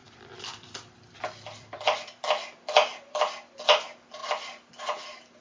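Kitchen knife slicing through a red onion and knocking on a wooden cutting board, about ten cuts at roughly two a second.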